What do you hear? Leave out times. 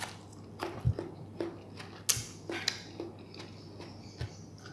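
A person chewing raw tomato close to the microphone.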